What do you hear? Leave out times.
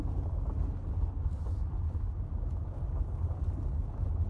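A car driving on a dirt and gravel road, heard from inside the cabin: a steady low rumble of engine and tyres.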